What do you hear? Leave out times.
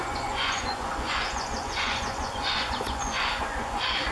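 Steam locomotive working a train toward the listener.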